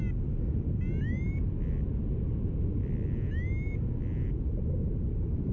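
Wind rushing over the microphone in paragliding flight, a steady low rumble that drops out for an instant at the start. Three short rising chirps sound above it, and a few faint steady beeps.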